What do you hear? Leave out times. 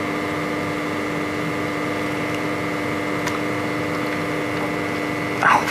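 Steady electrical hum made of several fixed tones.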